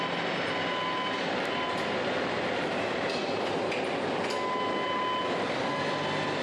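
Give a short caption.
Loud, steady din of industrial machinery in a metal-ingot production plant, with scattered clicks and knocks.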